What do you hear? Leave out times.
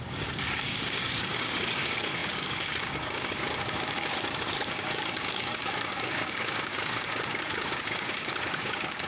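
Verner Scarlett 5Si five-cylinder radial engine and propeller of a Fisher Avenger running steadily at low power as the plane rolls and taxis.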